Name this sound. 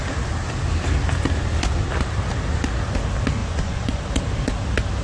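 clicks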